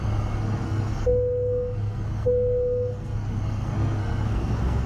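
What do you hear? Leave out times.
Fokker 100's Rolls-Royce Tay turbofan engines heard from the cabin, running at low power with a steady hum.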